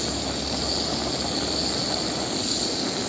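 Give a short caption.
Handheld gas torch on an extension hose burning steadily with a continuous rushing hiss as its flame scorches stained wood to brown it.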